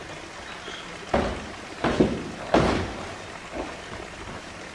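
Hollow thuds and knocks of an empty blue plastic tank being pushed and pressed by a polar bear's paws against the concrete floor: a cluster of sharp thumps between about one and a half and three seconds in, and a softer one near four seconds.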